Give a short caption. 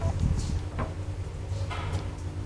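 A 1963 Kone traction elevator car travelling in its shaft.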